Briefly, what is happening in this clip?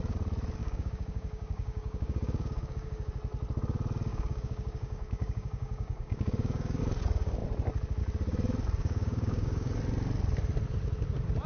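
Trials motorcycle engine running as the bike is ridden down a rough trail.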